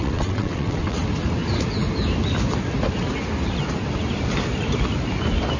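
Footsteps on a dirt path over a steady low rumble, with a scattering of faint light clicks.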